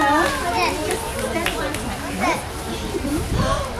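Many young children's voices chattering and calling out at once, overlapping high voices with no single clear speaker.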